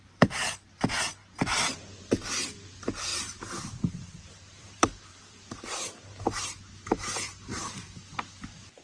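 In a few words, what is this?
scraping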